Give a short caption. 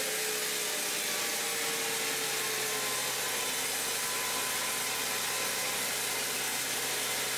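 Sawmill band saw cutting lengthwise through a huge mahogany log: a loud, steady rush of sawing with a steady hum.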